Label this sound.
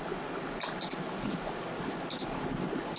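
computer mouse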